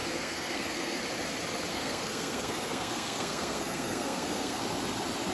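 Steady rushing of a mountain stream's flowing water.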